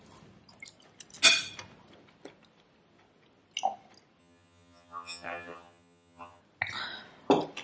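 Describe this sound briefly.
Metal spoon clinking and scraping against a ceramic plate while eating, a dozen or so separate sharp strikes irregularly spaced, some of them ringing.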